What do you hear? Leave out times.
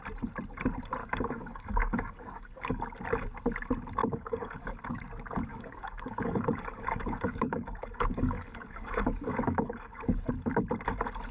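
Choppy lake water slapping and splashing against a kayak's hull, a dense, irregular run of splashes with no steady rhythm.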